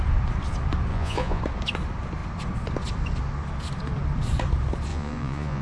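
Tennis ball struck by rackets and bouncing on a hard court during a rally: sharp pops a second or more apart, the loudest about one and a half seconds in and again past four and a half seconds. A steady low rumble runs underneath.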